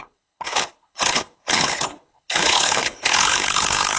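A cordless impact driver tightening a bolt on a steel gate hinge. It runs in several short bursts, then in a longer continuous run from about two and a half seconds in, pausing briefly once.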